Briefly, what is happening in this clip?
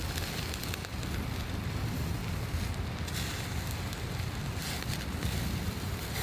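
Meat skewers sizzling over a charcoal shichirin grill, a steady rain-like hiss with sharp little crackles and pops from the coals scattered through it.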